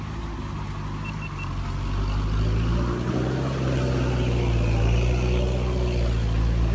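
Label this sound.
car engine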